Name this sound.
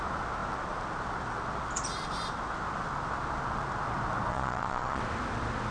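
outdoor ambience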